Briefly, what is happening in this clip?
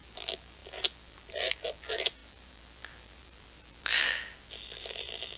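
Crackling static from a software-defined radio receiver tuned across the 2-metre band, coming in short irregular bursts.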